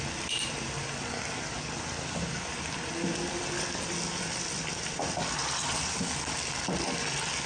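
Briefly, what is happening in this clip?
Potatoes and beetroot sizzling in oil in a steel pot, a steady hiss.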